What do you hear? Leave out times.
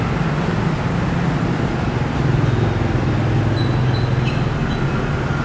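Steady city street traffic, with cars and motor scooters driving past.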